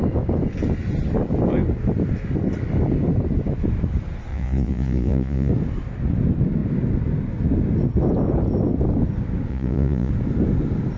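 Wind buffeting an outdoor microphone: a gusting low rumble that rises and falls, easing a little near the end.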